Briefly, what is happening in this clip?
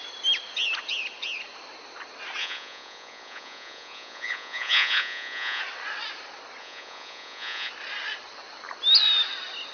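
Several wild birds calling in a natural soundscape: irregular short chirps and whistles, some sliding down in pitch, with a few louder bursts scattered through, over a faint steady high hiss.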